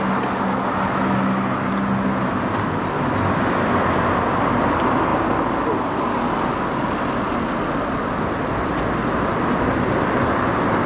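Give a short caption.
Steady road traffic noise of a city street.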